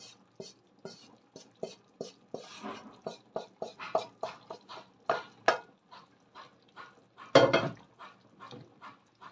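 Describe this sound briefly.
Spatula scraping and tapping against a non-stick frying pan and pot, a quick irregular run of scrapes and clicks as fried spice paste is scraped into the broth.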